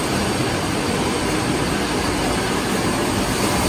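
Steady machine noise of running laboratory instruments: an ICP mass spectrometer and its laser ablation system, with their pumps and ventilation, in mid-analysis.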